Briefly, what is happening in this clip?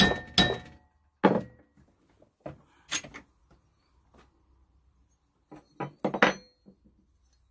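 Hammer striking a steel trampoline bracket clamped in a bench vice to straighten it.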